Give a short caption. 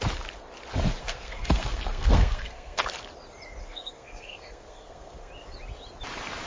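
Sound-designed thunderstorm ambience.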